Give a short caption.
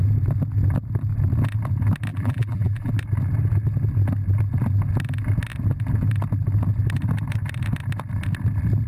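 Mountain bike ridden fast over a bumpy dirt trail: continuous low wind rumble on the microphone, with tyre noise and frequent rattles and knocks from the bumps.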